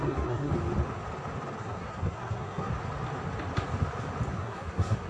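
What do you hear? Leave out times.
Chalk writing on a blackboard, with a few faint taps and scrapes, over a steady background noise with an uneven low rumble.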